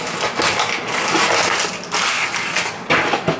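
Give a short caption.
Cardboard mailing box being handled and its torn flaps pulled, with plastic zip bags of padlocks sliding out onto a table: irregular crinkling, scraping and small knocks.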